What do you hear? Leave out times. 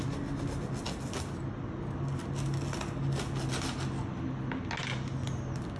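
A knife cutting through the crisp, sesame-covered crust of a baked barbari loaf, making a run of crackles and crunches.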